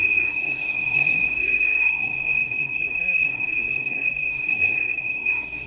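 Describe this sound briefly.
Empty covered hopper cars of a freight train rolling past, their wheels squealing against the rails in long, steady high-pitched tones as the train turns off onto another line, over the rumble and clatter of the wheels.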